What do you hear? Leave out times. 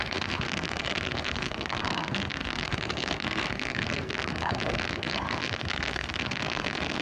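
Fireworks going off: a dense, steady crackling of many small bursts with no pause.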